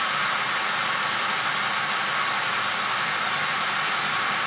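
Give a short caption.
High-speed rotary tool with a small grinding stone, running steadily with a high, even whine, together with the Myford ML7 lathe turning a Pratt Burnerd three-jaw chuck. This is tool-post grinding of the worn chuck's jaws to take out their bell-mouth wear.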